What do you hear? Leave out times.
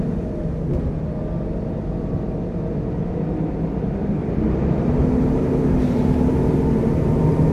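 Diesel engine of a single-deck bus heard from inside the passenger saloon while under way.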